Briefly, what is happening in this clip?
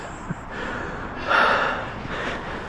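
Heavy, labored breathing of a person climbing a steep dune of loose sand: about four hard breaths, some with a short voiced grunt, from the effort of a climb where each step slides back.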